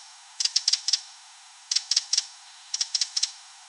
Sound effects > Animals
birds eurasian wren alarm close3
Eurasian wren bird singing
nature, birds, wren, birdsong